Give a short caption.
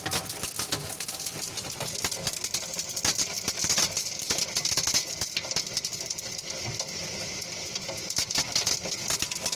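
Hailstorm with wind-driven rain: a dense, continuous rattle of hailstones striking over a hiss of heavy rain, swelling louder in gusts several times.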